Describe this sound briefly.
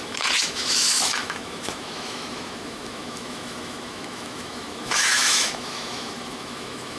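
Cardboard box and inner packaging being handled and opened by hand: rustling, scraping and many small clicks and taps.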